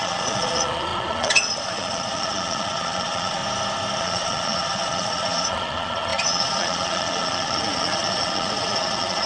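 Automatic double-sided lock shell drilling machine running, its drills cutting iron or copper lock bodies with a steady, many-toned machine whine. The high tone breaks off briefly twice, about half a second in and near five and a half seconds in, with a sharp clack as it comes back the first time.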